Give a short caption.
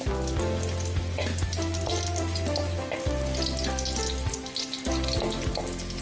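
Chopped garlic sizzling as it fries in hot oil in a stainless steel wok, the first step of the sauté. A wooden spatula stirring it scrapes and knocks against the metal in many short clicks over the hiss.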